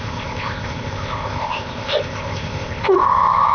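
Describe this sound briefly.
Slime being kneaded and stretched by hand, giving faint wet clicks and squishes.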